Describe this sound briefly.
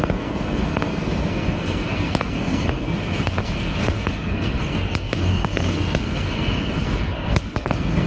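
R160B subway car running through a tunnel, heard from inside the lead car.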